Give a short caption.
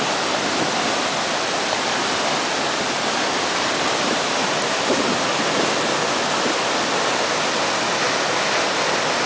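Waterfall plunging into a rock pool, a loud, steady rush of falling water and spray.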